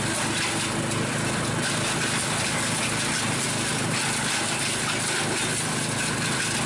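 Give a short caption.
Bandit 65XP self-feed wood chipper running, its 35 hp Vanguard V-twin gas engine driving the cutter: a loud, steady engine drone with the whoosh of the spinning chipper.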